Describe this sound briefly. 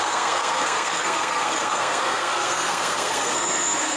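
G scale model freight trains running on elevated track: a steady rolling rumble of wheels and motors, with a high, wavering squeal, typical of wheel flanges on curved track.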